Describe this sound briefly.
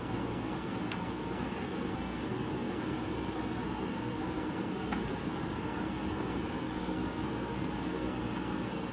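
JCB backhoe loader's diesel engine running steadily while the backhoe works a rock pile, with a few light knocks scattered through.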